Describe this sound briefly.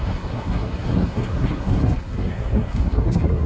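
Wind buffeting the camera microphone in a steady low rumble, with waves washing on rocks underneath.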